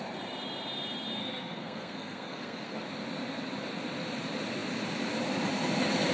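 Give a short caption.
Double-deck TGV train running past close below at speed.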